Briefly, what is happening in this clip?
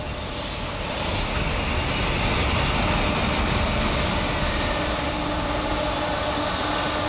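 Freight train with a coupled pair of EF64 electric locomotives rolling past on the rails.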